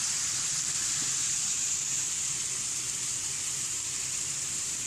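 Steady soft sizzling hiss of a dry chana dal and cauliflower filling cooking in a kadhai.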